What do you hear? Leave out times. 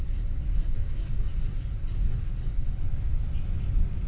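Cabin of a moving passenger train: a steady deep running rumble, with a faint constant hum above it.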